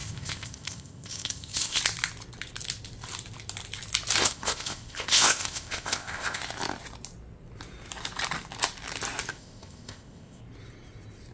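Foil booster-pack wrapper being torn open and crinkled by hand as the cards are pulled out. It is an irregular crackling, loudest about halfway through, that dies away about nine and a half seconds in.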